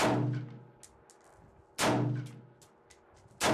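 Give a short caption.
High Standard HSA-15 AR-15 rifle firing 5.56 NATO rounds.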